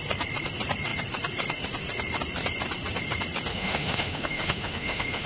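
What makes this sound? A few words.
insects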